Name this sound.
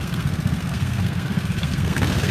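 go-kart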